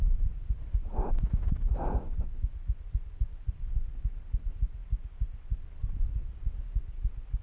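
A cat growling low and continuously, heard up close through the camera strapped to its body, with two short moaning yowls about one and one and a half seconds in. These are typical of a cat standoff before a fight.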